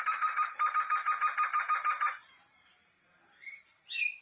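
Black laughingthrush (poksay hitam) singing a fast run of evenly repeated notes, which stops about two and a half seconds in; a couple of short, faint notes follow near the end.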